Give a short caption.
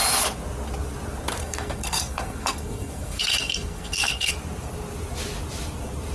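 Cordless drill/driver backing out the screws of a compressor's terminal cover, running in about five short bursts with small clicks between them.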